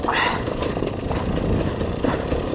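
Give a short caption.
Enduro dirt bike's engine running with shifting revs as it rides a rough, rocky trail, with frequent knocks and rattles from the bike over the stones.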